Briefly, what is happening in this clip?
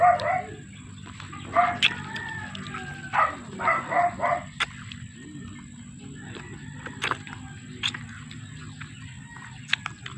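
Chickens calling.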